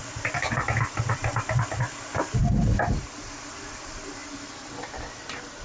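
A quick run of knocks, about eight a second, from a sauce bottle shaken upside down over a wok, then a heavier thud, over the steady sizzle of diced vegetables frying on a high flame.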